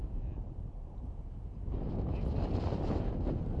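Wind rushing over the camera microphone in flight: a steady low rumble that grows louder and brighter about halfway through.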